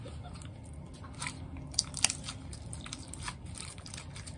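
Large lump of slime squeezed and kneaded in the hands, giving faint, scattered sticky squelches and small wet pops, a couple of them louder about two seconds in.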